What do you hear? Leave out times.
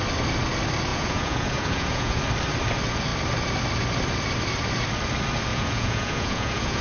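Onboard sound of a LEGO Technic RC off-roader driven by two Power Functions L-motors: a steady motor whine and gear noise over the rumble of its tyres rolling on brick pavers.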